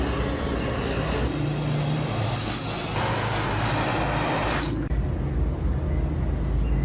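Aerosol spray can hissing as it sprays through its straw onto a rusty steel adze head, in a few stretches, cutting off sharply about four and a half seconds in.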